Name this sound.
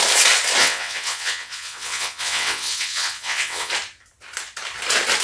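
plastic bag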